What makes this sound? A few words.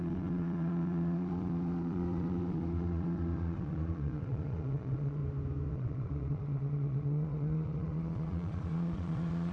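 snowmobile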